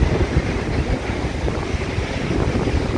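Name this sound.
wind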